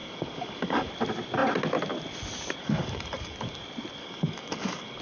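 Slow footsteps crackling over dry, flattened reeds and a wooden boardwalk, a scatter of soft crunches and taps with a busier cluster about one and a half seconds in. A faint steady high whine sits under it.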